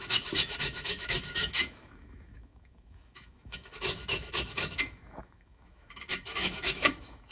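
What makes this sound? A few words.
file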